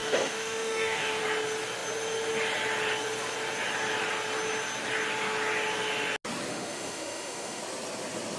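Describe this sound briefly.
Vacuum cleaners running steadily, a rush of air with a constant motor whine, with the nozzles held to cats' fur.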